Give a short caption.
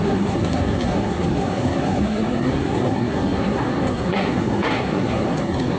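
Leftover chicken frying in a pan under a splatter guard: a steady sizzle over a low steady hum.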